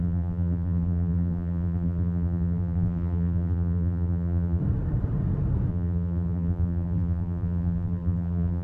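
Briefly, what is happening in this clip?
A car driving steadily at road speed, heard from inside the cabin: a constant low rumble of tyre, road and engine noise.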